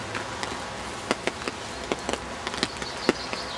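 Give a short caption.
Steady rain falling, with irregular sharp taps of raindrops landing close to the microphone.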